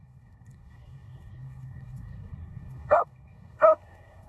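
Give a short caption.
Beagle barking in short, sharp calls, singly and in pairs.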